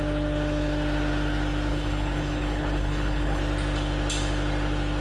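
Cat 279D3 compact track loader's diesel engine idling steadily, with a single sharp click about four seconds in.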